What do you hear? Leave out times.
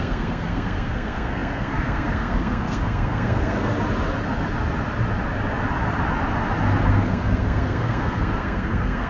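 Street traffic: cars passing on a city street, a steady road noise with engines swelling and fading as they go by.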